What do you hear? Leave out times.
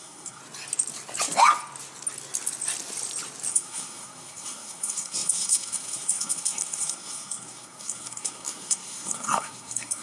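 A dog barking in play.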